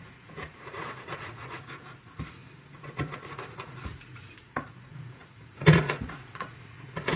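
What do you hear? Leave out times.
A narrow chisel scraping and chipping wood out of a slot-shaped lock mortise.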